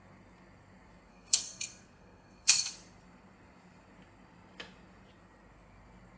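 A quick pair of sharp clicks about a second in, a louder click just after, and a faint one later, over a steady low hum.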